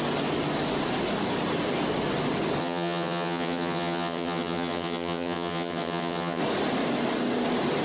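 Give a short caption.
Snack-pellet production line machinery running: a steady, loud whir of motors and fans with a low hum that grows stronger now and then.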